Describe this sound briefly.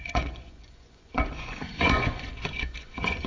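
Metal clinks, taps and scrapes of hand tools and steel brake parts being handled at a truck's front brake chamber push rod and slack adjuster, in irregular clusters that start abruptly a few times.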